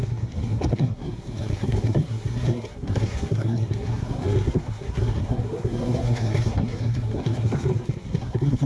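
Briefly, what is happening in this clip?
Mountain bike ridden over rocky singletrack: a constant low rumble from the tyres and frame, broken by frequent short clatters and rattles as it rolls over rocks and roots.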